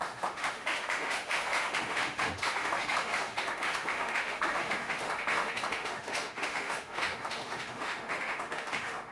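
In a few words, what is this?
audience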